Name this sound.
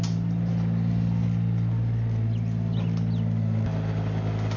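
engine drone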